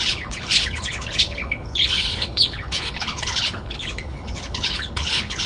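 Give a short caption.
A mixed flock of budgerigars and zebra finches chirping and chattering almost continuously, with a couple of short lulls, over a low steady hum.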